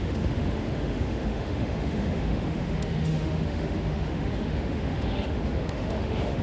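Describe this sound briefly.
Steady low rumble of outdoor ambience, with faint, scattered shouts and voices of players on the field.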